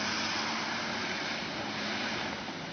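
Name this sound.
SUV engine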